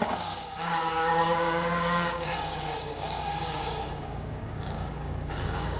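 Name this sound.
rally car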